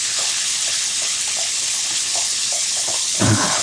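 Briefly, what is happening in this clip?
Hands squishing and stirring through a bowl of soaked fizzy-lava mush in water: faint scattered wet squelches and small ticks over a steady hiss.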